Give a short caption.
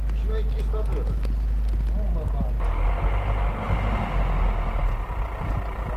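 Outdoor ambience.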